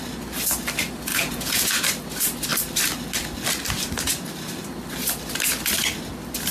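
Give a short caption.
A deck of oracle cards being shuffled by hand.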